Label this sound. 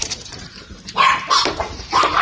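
dog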